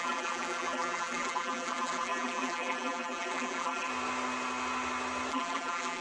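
Countertop blender running steadily, puréeing peppers, onions, ginger and garlic with water. Near the end the motor is switched off and its hum falls in pitch as it winds down.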